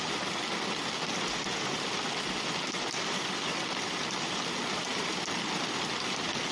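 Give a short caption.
Light rain falling on a car, heard from inside.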